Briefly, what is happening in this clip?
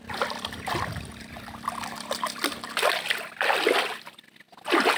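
Muddy river water splashing and sloshing in a string of surges as a person wades in up to the chest.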